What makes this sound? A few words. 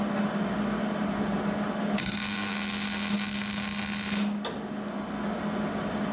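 welder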